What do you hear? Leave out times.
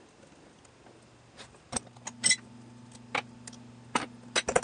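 Sharp metal clicks and clinks as parts of a small benchtop horizontal milling machine are handled while a handwheel is fitted onto the table leadscrew.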